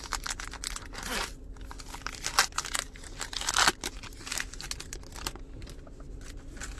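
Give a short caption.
Foil wrapper of a trading card pack being torn open and crinkled by hand.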